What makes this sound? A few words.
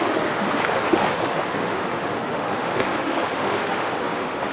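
sea waves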